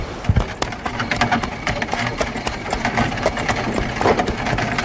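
Horse hooves clip-clopping on a hard street as a wooden cart is drawn along, a quick uneven run of clicks. Two low thuds sound right at the start.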